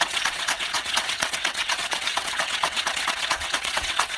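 Ice rattling fast and steadily inside a copper cocktail shaker being shaken hard, mixing a drink with cream to froth it.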